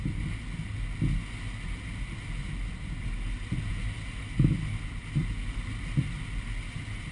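Powerboat under way: a steady low engine drone mixed with water and wind noise, with a few dull low thumps, the loudest about four and a half seconds in.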